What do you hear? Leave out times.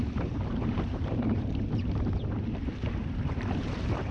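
Heavy wind buffeting the microphone over water rushing and splashing against a small sailing dinghy's hull.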